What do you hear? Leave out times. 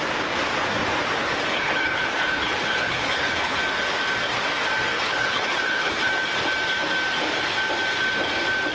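Lionel O gauge model trains running on three-rail track: a steady rolling rumble and clatter of wheels and cars.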